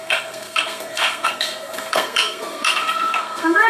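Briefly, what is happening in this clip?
Irregular sharp clicks and clinks of a kitchen knife and cut pieces against a steel plate as a tomato is sliced by hand over it.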